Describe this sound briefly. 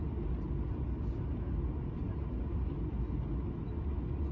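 Inside the cabin of a Boeing 737-900ER on the taxi: the CFM56-7B turbofans at idle thrust give a steady low rumble with a faint steady whine.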